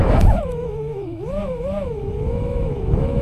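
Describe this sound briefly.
Racing quadcopter's four Racerstar BR2306S 2700 kV brushless motors spinning DAL 5045 three-blade props, recorded by the onboard camera: a rising and falling whine that tracks the throttle through turns, with air rushing past.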